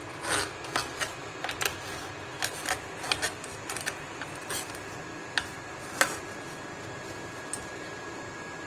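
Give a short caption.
Knife cutting a pizza in a steel plate: irregular clicks and short scrapes of the blade against the metal.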